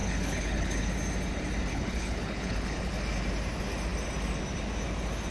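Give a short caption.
Steady rushing of river water spilling over a weir, under a steady low rumble.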